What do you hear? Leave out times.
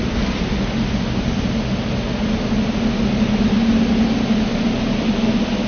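R44 subway train at the platform.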